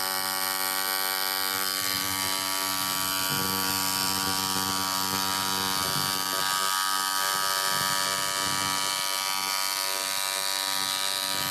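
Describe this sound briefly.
Milwaukee 5317-21 hammer drill running steadily in hammer mode, pounding a rebar rod into rocky soil through a ground-rod driver bit; the rod sinks steadily into the ground.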